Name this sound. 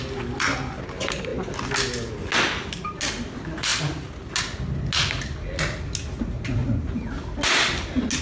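percussive clicks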